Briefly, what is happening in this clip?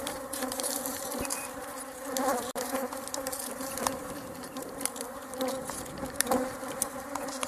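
Many honey bees flying close around an opened hive, buzzing in a steady drone. There are a few light knocks now and then.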